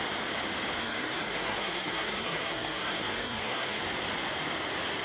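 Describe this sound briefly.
Steady, loud rushing of water cascading through a sinkhole cave, an underground stream or waterfall.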